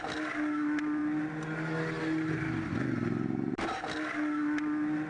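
Motorcycle engine running, its pitch holding steady and then dropping and climbing as the revs change. The same stretch of engine sound repeats about every four seconds.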